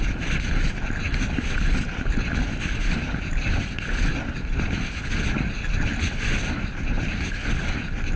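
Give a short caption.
Walking noise picked up by a camera carried along a trail: a steady rushing with irregular scuffs, rustles and knocks from the footsteps and the jostling camera.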